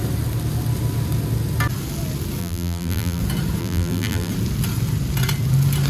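Mussel omelettes sizzling in oil on a large flat iron pan while metal spatulas scrape and tap against the pan several times as they are turned. A low hum runs underneath and grows louder near the end.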